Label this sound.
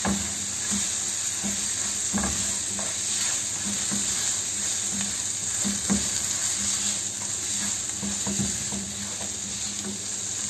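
frying food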